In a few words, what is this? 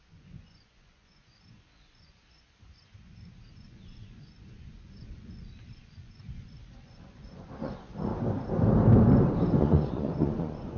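thunder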